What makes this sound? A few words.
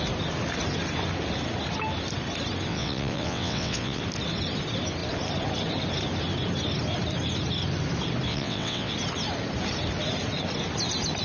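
ambience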